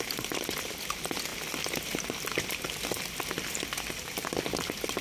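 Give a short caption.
Steady rain: many separate drops tapping irregularly on a surface over a soft continuous hiss.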